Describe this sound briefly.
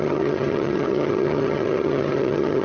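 Forge burner running: a loud, steady rush with a constant hum in it, unchanging throughout.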